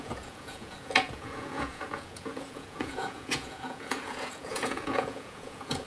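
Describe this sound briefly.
Slack violin strings being unwound at the pegs and pulled off the instrument, giving scattered light clicks, rattles and scrapes of string and metal against wood.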